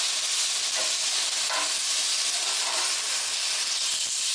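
Steak sizzling on a hot ridged stovetop grill pan, with a few sharp clicks of metal tongs against the pan as the pieces are moved.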